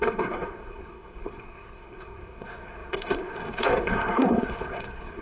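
Knocks and clunks of a washing machine's stainless steel drum and plastic outer tub knocking together as the drum is lifted out and set down. The loudest knocks come about three and a half seconds in, the last with a brief metallic ring.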